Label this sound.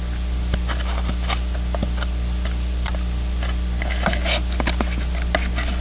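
handling noise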